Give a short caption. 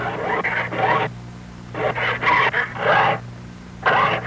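Hand file rasping across saw teeth in quick repeated strokes: three runs of filing with short pauses between them, the teeth being sharpened. A steady low hum runs underneath.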